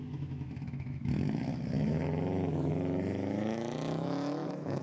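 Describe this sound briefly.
Subaru Impreza WRX STI's turbocharged flat-four, with a catless downpipe and 3-inch straight pipe, driving off.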